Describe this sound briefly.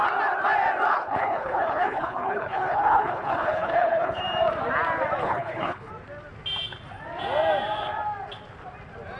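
A large crowd of marching protesters shouting slogans, many voices together.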